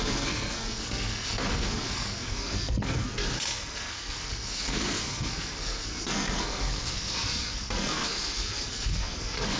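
Boxing-glove punches thudding on a sparring partner's gloves and headgear, in irregular sharp strikes about one a second.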